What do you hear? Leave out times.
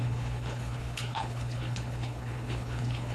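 Close-miked mouth sounds of a person chewing food.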